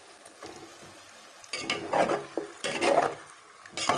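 Raw chicken pieces sizzling in hot oil and onion-tomato masala in a steel pot. A steel spatula scrapes and stirs against the pot in several strokes from about halfway through, with another loud stroke near the end.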